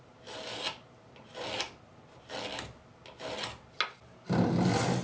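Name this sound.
handsaw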